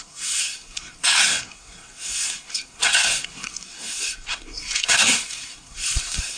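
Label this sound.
shovel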